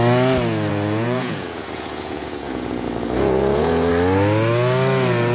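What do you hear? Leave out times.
Petrol string trimmer (whipper snipper) cutting long grass along a fence line. Its engine pitch keeps rising and falling as the throttle is worked and the line loads in the grass.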